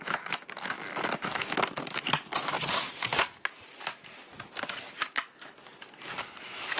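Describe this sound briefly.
Packaging being cut with scissors and torn open: a dense, irregular run of snips, crinkling and tearing crackles.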